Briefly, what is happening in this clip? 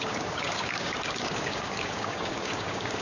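River water trickling and lapping gently along a bank of branches and reeds, with small scattered drips.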